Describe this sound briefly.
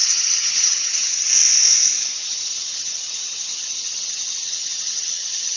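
K'NEX model of a Fairbanks Morse engine running, its plastic gear train and flywheel spinning with a steady high whirr.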